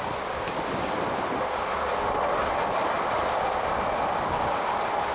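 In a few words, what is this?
wind noise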